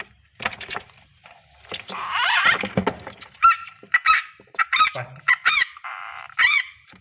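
Distress screams of a frog seized by a keeled rat snake (Ptyas carinata). A long wavering cry starts about one and a half seconds in, then comes a rapid string of short, arching cries.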